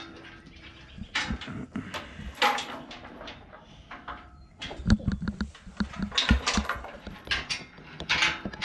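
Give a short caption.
Irregular knocks, rattles and light metallic clatter from a steel livestock pen gate being handled.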